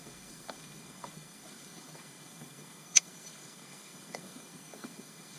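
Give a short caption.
Small waves lapping at the edge of a reservoir.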